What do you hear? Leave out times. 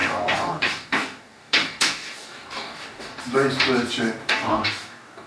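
Chalk writing on a blackboard: a quick, irregular run of sharp taps and short scratches as letters and numbers are written, with a voice murmuring now and then.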